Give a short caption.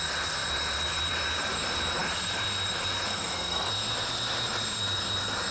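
Twin turbofan engines of a Kawasaki T-4 jet trainer running at ground idle: a steady high whine.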